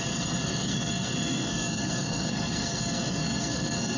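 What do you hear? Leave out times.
Small liquid-circulation pump running steadily, water streaming and bubbling through the tank, with several faint, steady high-pitched whines over the flow.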